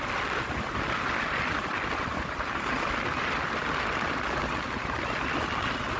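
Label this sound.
wind noise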